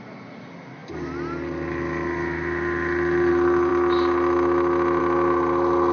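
Didgeridoo drone starting abruptly about half a second in: a low, steady tone with strong overtones that swells over the next couple of seconds and then holds.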